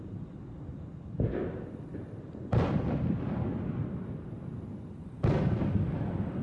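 Fireworks shells bursting in the sky: four sharp booms a second or more apart, each trailing off slowly. The second and third are the loudest.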